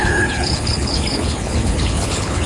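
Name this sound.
rooster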